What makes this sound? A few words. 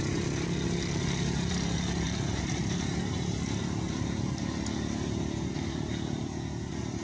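vehicle engine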